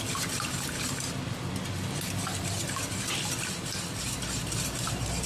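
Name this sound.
whisk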